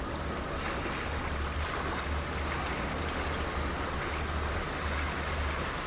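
Low steady hum of a large cruise ship's engines as it moves slowly past at close range, over a constant wash of water at the stone bank.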